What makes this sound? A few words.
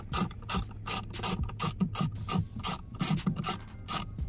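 ratchet wrench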